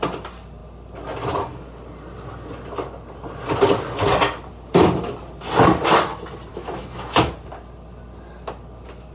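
Kitchen rummaging: a string of knocks, clunks and short rustles as things are moved about on the counter and in the cupboards, the loudest knock about four and a half seconds in.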